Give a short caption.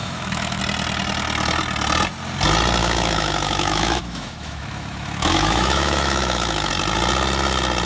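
Diesel tractor engine through a tall vertical exhaust stack, revved hard again and again while the tractor manoeuvres. The revs swell up and fall back in pitch.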